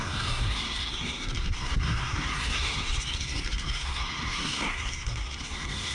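Whine of a 1:32 Orlandoo Hunter micro crawler's small electric motor and gearbox as it crawls slowly over rocks and gravel, over an uneven low rumble with a bump about two seconds in.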